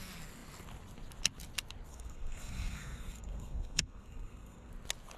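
Wind rumbling on the microphone, with a few sharp clicks from a baitcasting reel being handled during a cast and retrieve.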